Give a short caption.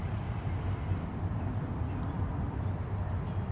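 A distant intermodal freight train rolling across a long bridge, a steady low rumble that holds throughout.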